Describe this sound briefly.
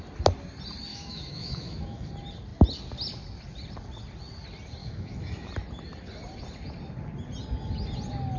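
Outdoor ambience with small birds chirping faintly and repeatedly over a steady low rumble, broken by a few sharp clicks.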